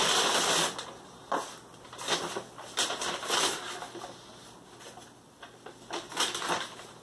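Brown paper takeout bag rustling and crinkling as food boxes are lifted out and set down on the table, with a sharp knock about a second in and further scattered rustles and taps.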